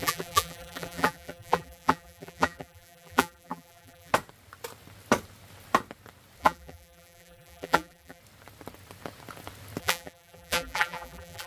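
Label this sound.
machete chopping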